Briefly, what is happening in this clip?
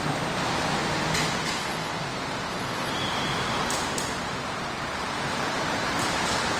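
Steady, even rushing noise of traffic and general ambience in a covered roadway.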